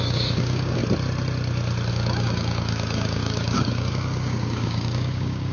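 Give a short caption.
New Holland tractor's diesel engine running steadily at low revs while pulling a trailer heavily loaded with sugarcane.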